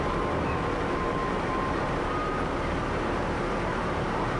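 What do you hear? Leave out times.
Steady engine and road rumble of a moving bus, heard from inside the passenger cabin.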